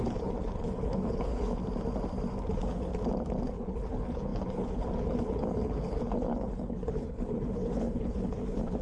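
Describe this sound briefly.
Gravel bike rolling fast downhill on a gravel road, its 700x40C Maxxis Rambler tubeless tyres and shaking frame giving a steady, loud rumble, the energy mostly low.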